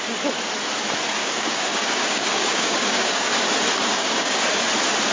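Water rushing down a wooden log chute at a dam, a steady rush that grows louder over the first couple of seconds and then holds.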